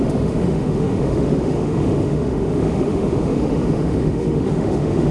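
Steady low cabin roar of an Airbus A320-232 in descent, heard inside the cabin: airflow over the fuselage mixed with its IAE V2500 turbofans, with a faint steady hum underneath.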